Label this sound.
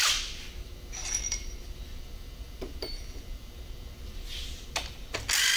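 impact wrench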